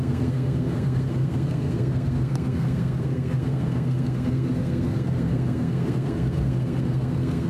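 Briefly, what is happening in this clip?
Steady drone of an ATR 42-600's Pratt & Whitney PW127 turboprop engine and propeller at low taxi power, heard inside the cabin: an even hum with a strong low tone.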